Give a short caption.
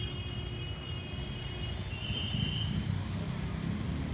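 Steady low rumble of road traffic.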